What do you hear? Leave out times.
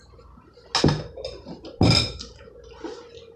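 Dishes and pots clattering and knocking several times.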